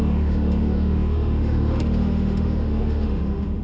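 Polaris RZR side-by-side engine running at a steady throttle, easing off near the end. A single sharp click is heard about halfway through.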